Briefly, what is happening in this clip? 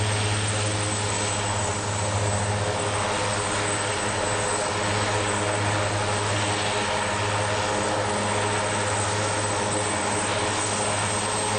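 Aerospatiale AS332L1 Super Puma helicopter running on the ground with its main rotor turning, its twin Turbomeca Makila turboshafts powering it. A steady low rotor drone lies under a high, thin turbine whine.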